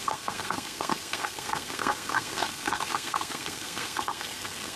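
Irregular small clicks and ticks, a few each second, from a 10 mm socket on a hand driver being turned on a Honda CBR1000F carburettor as a fitting is screwed in.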